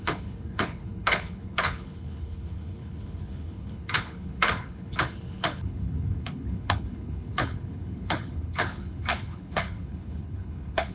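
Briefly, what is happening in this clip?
A steel drive shaft knocking and clicking against the Mud Buddy lower unit housing and its bearings as it is pushed back through the greasy bore: a run of irregular sharp metallic knocks, some louder than others, over a steady low shop hum.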